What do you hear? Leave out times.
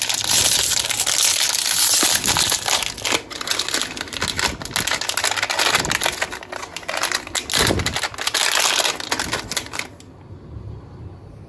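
Plastic snack wrapper being crinkled and torn open by hand.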